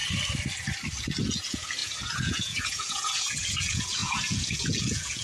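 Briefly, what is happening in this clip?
A stream of water pouring onto a whole raw chicken and splashing on the tile floor, with irregular low thuds and slaps as the wet carcass is rubbed and handled by hand.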